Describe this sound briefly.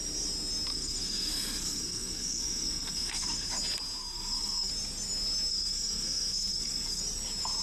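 Steady, high-pitched chorus of night insects such as crickets, trilling without a break. A few short, lower calls come through now and then, along with a few sharp clicks.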